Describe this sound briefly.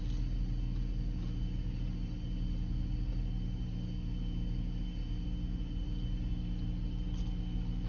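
Car idling, heard from inside the cabin as a steady low hum.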